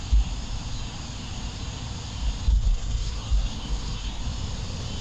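Steady outdoor background rumble with irregular low thumps, and one sharp click near the very end.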